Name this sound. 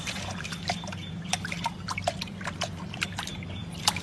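water splashing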